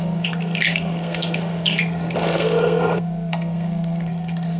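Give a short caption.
Kitchen utensil sounds from a run of short clips: metal utensils clinking and scraping against a ceramic bowl and a frying pan.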